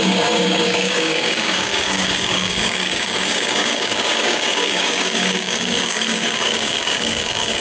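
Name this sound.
grinder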